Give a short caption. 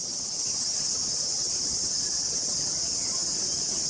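Steady, high-pitched insect chorus, with scattered short chirps over it.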